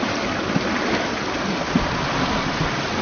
Callelongue, Marseille, France - trou mer
les goudes
cailloux
trou
mer
18 May 2012, ~16:00